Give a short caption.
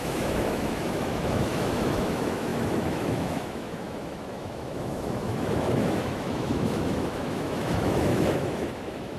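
Trade wind blowing over the microphone.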